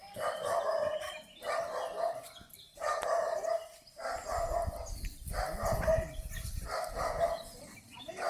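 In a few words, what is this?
dog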